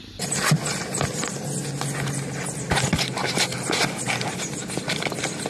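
Scattered taps, knocks and rustles of a running shoe being pulled on and its laces tied by hand, the two loudest knocks about half a second in and midway through.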